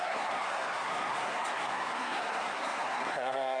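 Large crowd's steady, dense din of many overlapping voices, loud and unbroken, with no single voice standing out.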